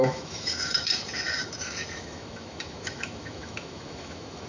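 Light metallic clinks and taps of AR-15 barrel and handguard parts being handled, with short high ringing, most of them in the first couple of seconds, then a few scattered small clicks.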